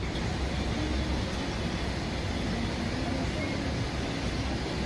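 Passenger train running along the track, a steady rumble of wheels and coach, heard from inside the coach.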